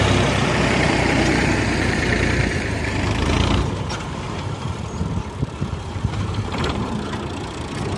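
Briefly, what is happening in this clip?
Massey Ferguson tractor's diesel engine running under load as it pulls a plough through the soil.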